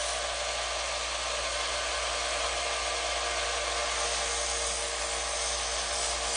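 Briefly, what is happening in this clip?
Small 1-inch bench belt sander running steadily while a wooden handle is held against the moving belt and ground, the abrasive belt rubbing on the wood over the motor's steady hum.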